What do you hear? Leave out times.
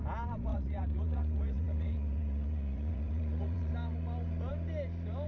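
A VW Gol's engine heard from inside the cabin while driving.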